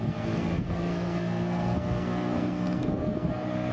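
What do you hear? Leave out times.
Yamaha outboard motor pushing an inflatable boat, running steadily and loudly with wind and water rush.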